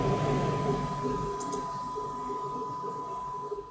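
Steady background hum with a thin, constant high whine, slowly fading. About one and a half seconds in, a quick double click of a computer mouse as the file-save dialog is navigated.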